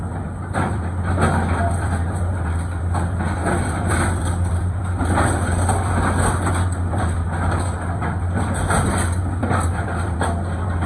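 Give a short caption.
Diesel engine of a tracked hydraulic excavator running steadily during demolition, with repeated cracks, knocks and crashes of wood splintering and debris falling as a house is torn down.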